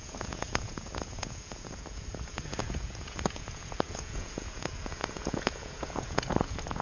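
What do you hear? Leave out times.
Snow scraping and crackling under riders sliding downhill.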